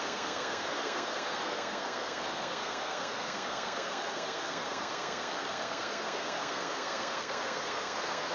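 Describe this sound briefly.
Rushing water of river rapids and a waterfall: a steady, unbroken rush of white water.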